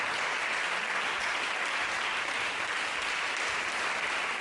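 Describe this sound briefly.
Concert audience applauding steadily.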